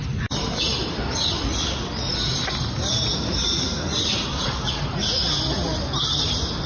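Outdoor ambience: high-pitched chirping that comes and goes in short patches about once a second, over a steady low rumble, with a sudden break a little under half a second in.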